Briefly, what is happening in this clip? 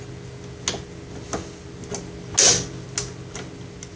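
Irregular metal clicks and clinks of pliers and a wrench on the shift lever shaft, spring and spring compressor of a Snapper riding mower, as the compressor is worked back onto the shaft.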